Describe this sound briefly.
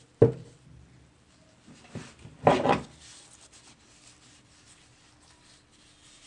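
Cloth rubbing oil into a beech wood draw-knife handle: faint, soft rubbing.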